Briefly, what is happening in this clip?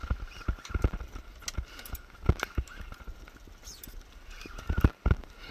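Fishing reel being cranked to bring in a hooked fish, with irregular clicks and knocks over a low wind rumble on the microphone.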